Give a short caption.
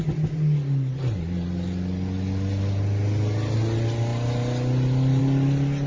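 Isuzu 1.9-litre turbo-diesel engine with an upgraded aftermarket turbo, heard from inside the cab under hard acceleration.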